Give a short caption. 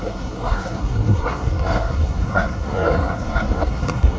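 A flock of geese honking, many short calls following one another without a break, over a low rumble.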